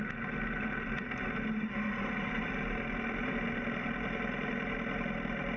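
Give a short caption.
BMW F650 GS motorcycle engine running steadily under way on a gravel road, heard from a camera mounted low beside the front wheel.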